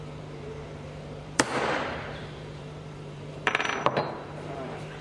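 One sharp hammer blow on a steel centre punch, marking the centre of the chainsaw bar nose rivet, with a metallic ring after it. About two seconds later, a quick rattle of small metal clinks as the punch is laid down on the bench.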